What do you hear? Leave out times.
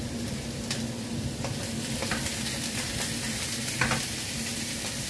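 Cucumber and carrot slices sizzling in a frying pan as they are stirred with a wooden spatula, under a steady low hum. A few short knocks and scrapes of the spatula against the pan stand out.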